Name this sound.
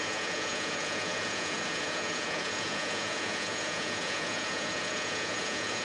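lathe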